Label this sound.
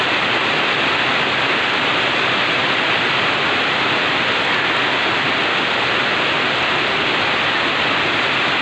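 rain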